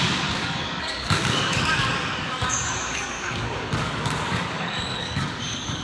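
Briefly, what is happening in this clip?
Indoor volleyball rally: the ball is struck again and again with sharp slaps, and players call out between the hits, all echoing in a large gymnasium.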